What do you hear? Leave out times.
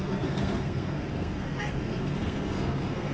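New York City subway 5 express train running at speed through the tunnel, heard from inside the car: a steady loud rumble with a low hum and a few clicks from the wheels on the track.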